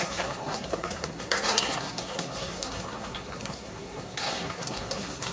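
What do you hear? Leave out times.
Steel ladle stirring thick aloo matar curry in a metal pan, clinking and scraping against the pan with wet, sloppy stirring.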